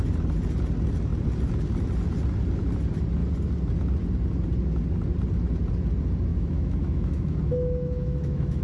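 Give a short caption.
Airliner cabin noise during the landing roll.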